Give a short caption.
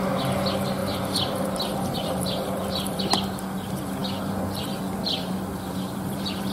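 Outdoor ambience.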